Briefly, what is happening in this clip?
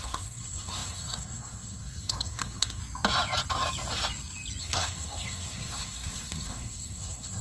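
Scattered soft knocks, squelches and rustles of hands and a plastic basket working in wet mud and dry rice straw, over a low steady rumble.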